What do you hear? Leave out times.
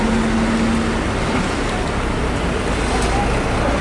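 Road traffic with vehicle engines running close by and indistinct voices.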